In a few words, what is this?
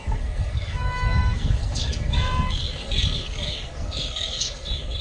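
birds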